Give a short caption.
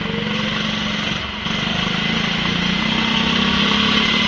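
Go-kart engine running continuously as the kart is driven at speed, heard from the driver's seat, its note wavering up and down with the throttle through the corners.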